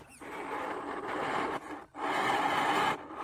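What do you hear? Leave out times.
Electric drive motor and gears of an RC rock crawler whining in repeated on-and-off bursts as it is throttled while climbing rock.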